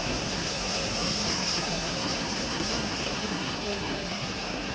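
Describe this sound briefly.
W7 series Shinkansen train pulling into the platform and running past at slowing speed.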